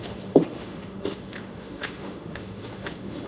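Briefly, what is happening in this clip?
A person chewing a chicken wing close to the microphone.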